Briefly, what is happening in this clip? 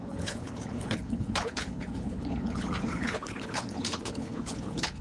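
Boat engine running at trolling speed, a steady low drone, with many sharp clicks and knocks from gear being handled on deck.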